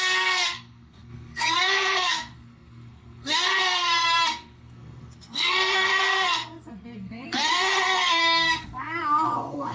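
Nigerian Dwarf goat bleating: five loud, long bleats about two seconds apart, each rising and then falling in pitch, and a weaker, wavering bleat near the end.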